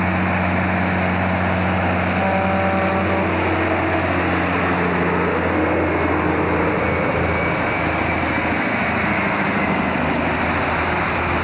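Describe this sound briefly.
Heavy diesel engines of loaded logging trucks running steadily under load.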